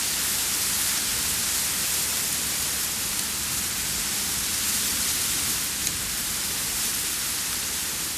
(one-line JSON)
{"title": "Spremberg, Germany - Reeds hissing in the wind", "date": "2012-08-24 13:57:00", "description": "A few plants grow in the debris around the mine edge. Here reeds in an almost dry pool blow in the wind. A vehicle grinds uphill half a kilometer away.", "latitude": "51.59", "longitude": "14.29", "altitude": "84", "timezone": "Europe/Berlin"}